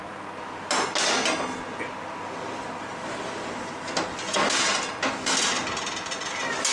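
Metal baking trays clattering and scraping against the wire oven racks as they are slid into the oven: a pair of sharp metallic clatters about half a second in, then several more between about four and six and a half seconds in.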